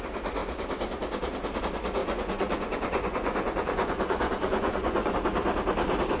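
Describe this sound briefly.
GWR steam locomotive working hard under load, its rapid exhaust chuffs growing steadily louder as it approaches and draws close.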